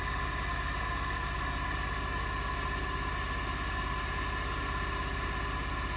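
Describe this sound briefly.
A steady, unchanging machine hum, like a motor running.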